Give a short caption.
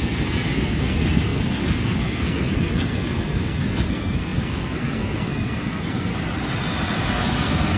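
Wind buffeting the microphone in a low, rumbling rush, over a steady hiss of rain and breaking surf.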